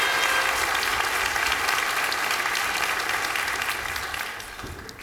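Large audience applauding, the clapping thinning and dying away over the last second or so.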